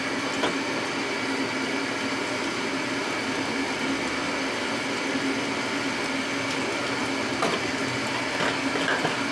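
A steady machine-like whir and hum in a kitchen, with a few light clicks from utensils or a bottle, the clearest near the end.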